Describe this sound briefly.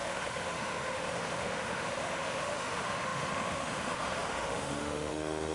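Piper Super Cub bush plane's engine and propeller running at high power on the ground.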